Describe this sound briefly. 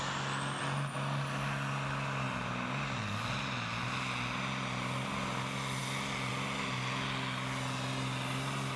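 Volvo pulling truck's diesel engine running flat out under load as it drags the weight sled.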